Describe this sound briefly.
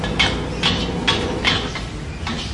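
Metal spatula clanking and scraping against a wok while noodles are stir-fried.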